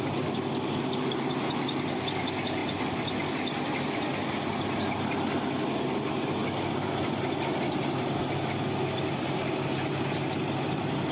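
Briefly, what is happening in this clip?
Turbocharged Mahindra Arjun Novo 605 tractor engine running steadily under load, driving a Vishavkarma-741 straw reaper through its PTO, together with the reaper's drum and blower chopping wheat straw and blowing it into a trolley. The combined machine noise holds an even level throughout.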